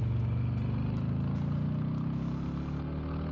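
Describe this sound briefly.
2021 Harley-Davidson Pan America's 1250 Revolution Max V-twin running through a Screaming Eagle exhaust on the move.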